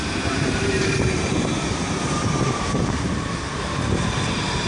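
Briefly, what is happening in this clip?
Alstom RegioCitadis electric tram pulling in and braking alongside.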